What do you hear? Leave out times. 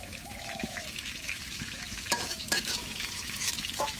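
Tilapia steaks sizzling steadily in hot oil in a steel karai, with a metal spoon scraping and clinking against the pan now and then as the fried pieces are lifted out.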